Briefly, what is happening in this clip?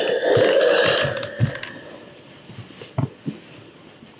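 Steam iron hissing in three bursts of steam while pressing a knit neckline over a tailor's ham.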